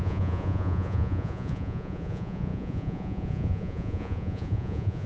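A steady low mechanical hum, unbroken and even in pitch, like an engine running at idle.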